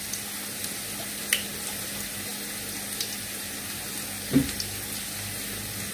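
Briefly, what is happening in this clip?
Okoy (vegetable and dried-shrimp fritters) shallow-frying in oil in a pan: a steady sizzle with scattered pops.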